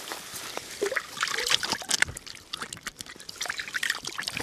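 Water splashing and trickling in a quick run of small splashes.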